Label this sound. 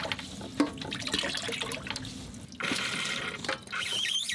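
running water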